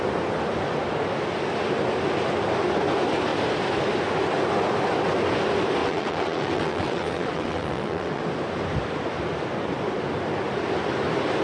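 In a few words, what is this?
ocean waves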